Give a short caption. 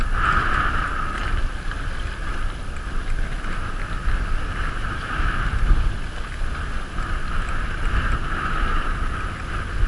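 Wind buffeting the microphone and water rushing along the hulls of a catamaran sailing through choppy water, a steady noise.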